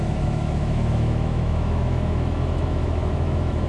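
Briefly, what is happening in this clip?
Polaris Ranger XP 1000 UTV's twin-cylinder engine and belt drive running at full throttle in performance mode, heard from the cab.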